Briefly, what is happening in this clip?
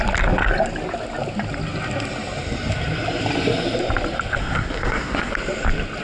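A scuba diver breathing through a regulator underwater.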